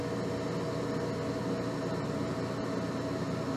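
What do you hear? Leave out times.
Metal lathe running steadily, its motor and spindle drive giving an even mechanical hum with several steady tones.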